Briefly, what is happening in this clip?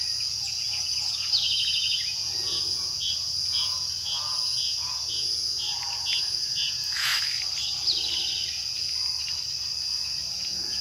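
Insects chirring in a steady high-pitched drone, with scattered short chirps and calls and a few sharp clicks over it.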